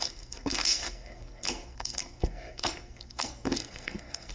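Slime mixed with micro beads and bigger beads being squeezed and pressed by hand, making about a dozen irregular sticky clicks and small pops.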